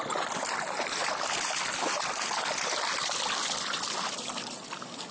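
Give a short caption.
Splashing water.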